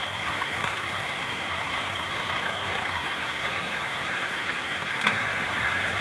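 Distant Toyota Land Cruiser HJ75 six-cylinder diesel engine running faintly and steadily as the ute drives slowly across open ground, under a steady hiss.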